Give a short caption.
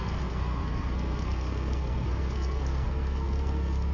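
A motor vehicle engine running steadily while travelling along a road, under a heavy low rumble, with faint engine tones that drift slightly in pitch.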